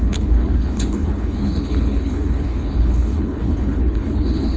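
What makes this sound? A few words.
phone handling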